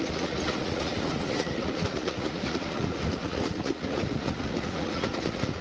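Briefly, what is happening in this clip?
Moving railway carriages heard from an open window at speed: a steady, loud rumble of wheels running on the track, with frequent clicks and clickety-clack over the rail.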